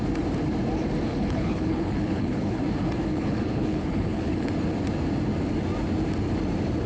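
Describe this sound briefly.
Steady interior cabin noise of an Airbus A320 descending on approach: engine and airflow rumble, heard from a window seat over the wing, holding even throughout.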